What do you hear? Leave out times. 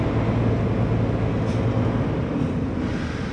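Diesel engine of a Mack McNeilus garbage truck heard from inside the cab, running with its pitch rising and falling several times as the truck maneuvers.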